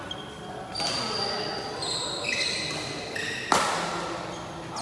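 Badminton rally: two sharp racket strikes on the shuttlecock, about a second in and louder near four seconds, echoing in the hall, with short squeaks of shoes on the court floor between them.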